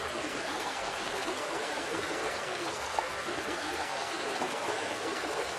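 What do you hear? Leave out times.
Flowing stream water: a steady, even rush that never breaks or changes.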